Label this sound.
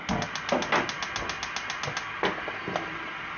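gas stove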